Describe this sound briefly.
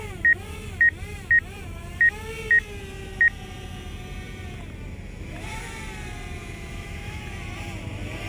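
Runs of short, loud, high beeps from the DJI app's obstacle-proximity warning, sounding while the Mavic Air's obstacle sensors detect trees and posts close by. Under the beeps a steady motor hum wavers up and down in pitch: the Mavic Air's propellers as it hovers and adjusts.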